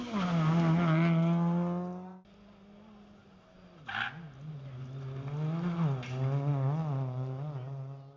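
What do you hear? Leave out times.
Suzuki Swift rally car engines driven hard on a tarmac stage.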